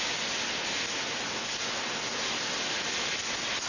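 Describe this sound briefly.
Machinery of an X-ray ore and scrap sorting line running: a loud, steady mechanical clatter and hiss, thick with small rattles. It starts abruptly and keeps an even level.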